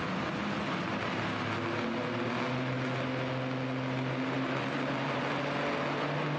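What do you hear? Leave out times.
Diesel pulling truck's engine running hard under load through a sled pull, its pitch shifting up and down.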